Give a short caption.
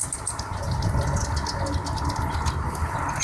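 Scattered light metallic clicks and clinks of cylinder head bolts and their washers being handled as they come out of a 1994 Mazda MX-3's cylinder head.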